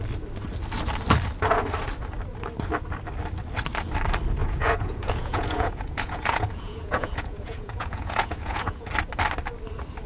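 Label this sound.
ornaments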